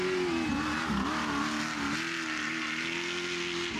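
Off-road race vehicle's engine running hard as it passes at speed, with a rushing noise as it goes by; the engine note dips briefly about a second in and again near the end, then picks up again.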